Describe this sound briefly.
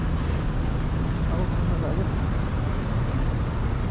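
Riding a motorbike at low speed through city traffic: a steady low rumble of the bike's engine and the vehicles around it.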